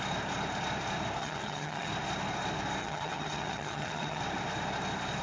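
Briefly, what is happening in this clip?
Rice combine harvester running steadily while it unloads grain through its auger into a sack, an even engine and machinery noise with a constant high whine.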